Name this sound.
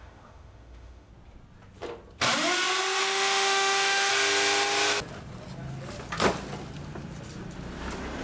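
power tool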